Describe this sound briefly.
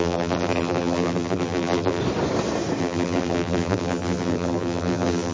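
Double-stack intermodal train's well cars rolling past close by: a steady rumble of steel wheels on rail.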